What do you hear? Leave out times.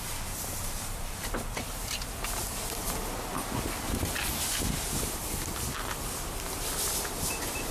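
Nissan Elgrand E52's power sliding door motor whirring.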